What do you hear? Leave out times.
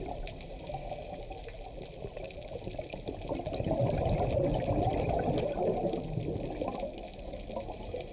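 Scuba diver breathing through a regulator underwater.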